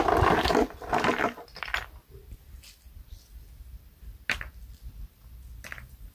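Dry material crunching and rustling as it is gathered up by hand from bare ground, for about two seconds, followed by two short, faint clicks.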